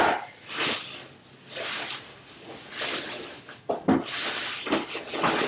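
A sharp thump as a shipping package is brought down hard, followed by short bursts of rustling and tearing about once a second as the packaging is ripped open.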